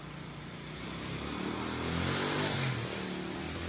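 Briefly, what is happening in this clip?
Motor vehicle engines running, their pitch rising and falling, with a few sharp clicks and bursts of noise.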